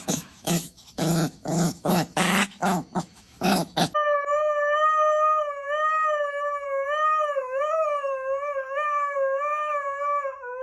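A puppy gives a quick run of about ten short yaps and growls. Then, about three and a half seconds in, a husky lets out one long howl, its pitch wavering slightly.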